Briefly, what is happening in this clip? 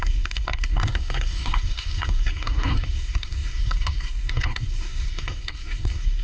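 Feet squelching and splashing through wet mud and shallow water while rain falls, with many sharp, irregular clicks over a steady low rumble.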